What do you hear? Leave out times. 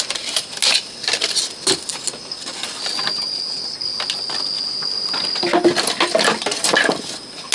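Blade scraping along a wooden stick to shave off fine fibres for fire tinder.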